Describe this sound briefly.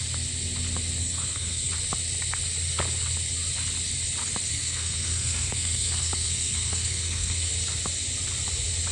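Steady high-pitched drone of insects in the bush, with footsteps crunching irregularly on a dry dirt track.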